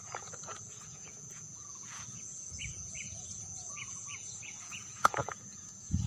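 Steady high-pitched chirring of insects, with a bird calling a quick series of short notes about two and a half to three and a half seconds in. A sharp click comes about five seconds in, and footsteps rustle through grass near the end.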